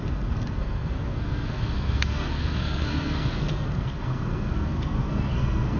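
A steady low rumble, with a few light clicks of a metal spoon against a plate or bowl scattered through it.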